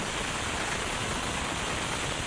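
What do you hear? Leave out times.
Sawmill band saw cutting through a teak log: a continuous hissing rush of the blade in the wood.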